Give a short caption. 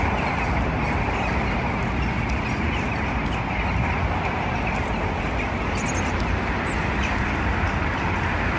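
Steady road-traffic noise.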